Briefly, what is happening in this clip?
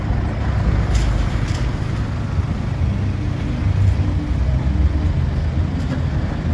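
Road traffic: cars and vans passing on a town street, with a steady rumble.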